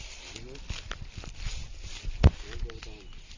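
Dry bamboo leaf litter crackling and rustling as a person shifts and steps on it, with many small irregular clicks and one sharp snap about two seconds in.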